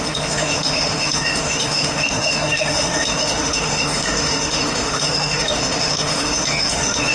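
Milking machine running on the cows: a steady mechanical hum with a fast, even pulse, over scattered faint, high clinks.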